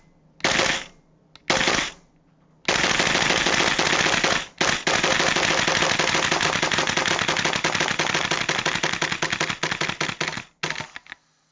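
Tokyo Marui MTR-16 G Edition gas blowback airsoft rifle firing: three single shots about a second apart, then a long rapid-fire burst of about eight seconds with one brief break. The bolt's cycling turns sparser and weaker near the end.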